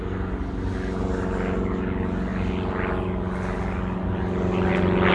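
A steady engine drone that grows louder toward the end, over a background hiss.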